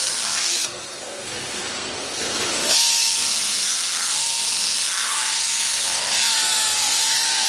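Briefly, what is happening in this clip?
Jarvis JC3A air-powered dehider running, its air motor giving a steady whine with a hiss, the pitch wavering as the circular blades work.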